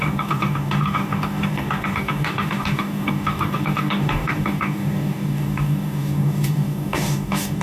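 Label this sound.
knife chopping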